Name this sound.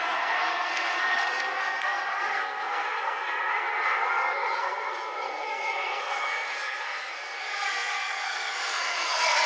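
model jet engine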